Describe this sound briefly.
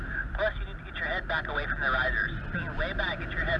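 Wind rushing over the camera microphone of a paraglider in flight, a steady low rumble, with an indistinct radio voice coming through thin and narrow.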